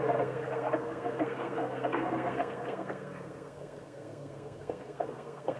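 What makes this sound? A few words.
tank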